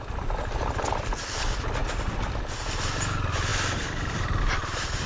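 KTM 390's single-cylinder motorcycle engine running steadily at low speed as the bike rolls over gravel, with another motorcycle riding off nearby.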